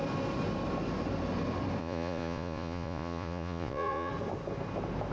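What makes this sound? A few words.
train horn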